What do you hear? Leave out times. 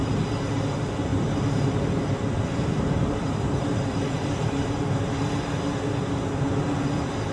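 Jet engines running steadily on a carrier flight deck: an even, loud rush with a low hum and a steady high whine.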